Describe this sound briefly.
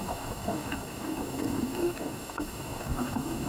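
Underwater sound heard through a speargun-mounted camera's housing.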